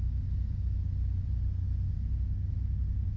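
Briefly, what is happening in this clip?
A steady, low rumble of a running engine, even in level with no change in pitch.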